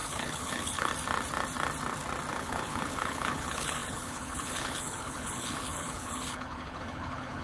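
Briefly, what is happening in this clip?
Wood lathe motor running steadily with a hum while a turning gouge cuts shavings from the inside of a spinning wooden bowl.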